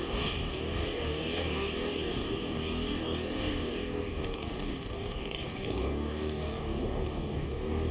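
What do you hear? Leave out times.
Yamaha Grizzly 700 ATV engine running under load, its pitch rising and falling as the throttle opens and eases, over a steady rush of wind noise on the mounted camera.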